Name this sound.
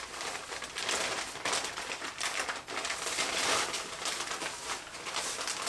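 paper wrapping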